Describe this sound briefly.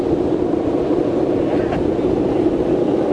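The bow hummer (guangan) on a big Balinese bebean kite droning in strong wind: a steady, loud, buzzing drone with a fast flutter, over low wind rumble.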